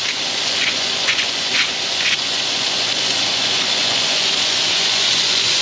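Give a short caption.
Shrimp sizzling in oil in a nonstick frying pan, a steady frying hiss.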